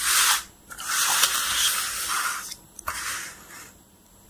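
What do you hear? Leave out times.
Paper rustling and rubbing as a lined paper notebook is handled and shifted, in three bursts.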